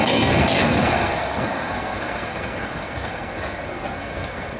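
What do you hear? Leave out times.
An Indian Railways express train's horn sounds long and loud as the train approaches.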